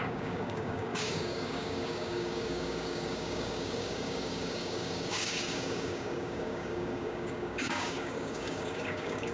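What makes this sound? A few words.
toilet flush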